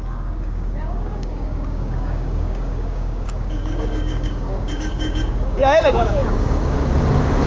Cachoeira, BA, Brasil - Caminhada Pela Antonio Carlos Magalhães 2
Trabalho realizado para a disciplina de Sonorização I - Marina Mapurunga - UFRB - 2014
Anna Paiva
Bahia, Brazil, February 2014